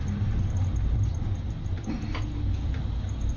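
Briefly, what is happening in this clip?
Vehicle engine running under way, heard from on board.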